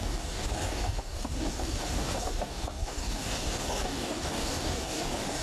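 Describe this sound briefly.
Train hauled by BR Standard Class 7 steam locomotive 70013 running along the line, heard from the coach just behind the engine: a steady rumble with wheels clacking over rail joints.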